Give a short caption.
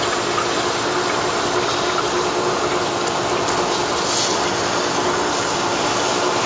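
Steady rushing of water from fire hoses with a constant hum underneath, from a fire engine's pump, as firefighters wet down the smoking remains of a fire. A few short knocks and clacks stand out.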